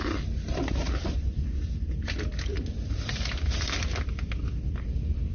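Eating in a truck cab: soft chewing and scattered small clicks and crinkles of a plastic wrapper being handled, over a low steady hum.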